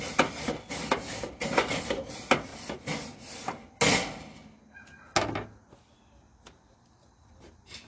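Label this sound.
grill brush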